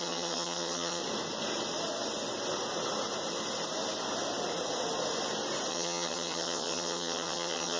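Steady, loud machinery noise from an abattoir line: a carcass-splitting saw and plant equipment running, an even rushing din that stays level throughout.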